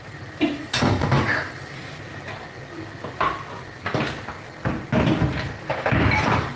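Pots and kitchen utensils being handled: a run of separate knocks and clinks, the loudest about six seconds in.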